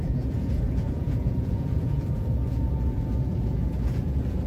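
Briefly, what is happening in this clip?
Cabin noise of an Embraer 195 airliner rolling out after landing: a loud, steady low rumble from the wheels on the runway, with a thin engine whine falling slowly in pitch as the engines spool down.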